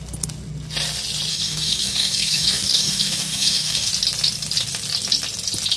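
Cooking oil poured from a plastic pouch into a wok on a gas stove. About half a second in, the stream starts hitting the pan with a steady hiss and crackle.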